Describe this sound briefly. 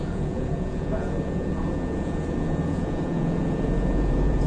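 Inside an Isuzu Novociti Life city bus on the move: the engine and drivetrain run steadily under a low road rumble, their tones gliding slowly in pitch as the bus changes speed.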